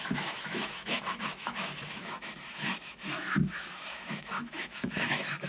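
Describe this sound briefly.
Brush scrubbing the insole inside a leather trainer: quick, repeated scratchy rubbing strokes.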